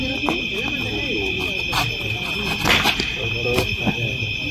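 Steady high chirring of night insects, with a sharp crack about half a second in, typical of a bat striking a plastic cricket ball. A louder sharp knock comes just before three seconds.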